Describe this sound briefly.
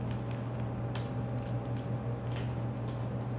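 A steady low machine hum, with scattered short clicks and knocks from hands handling things close to the microphone.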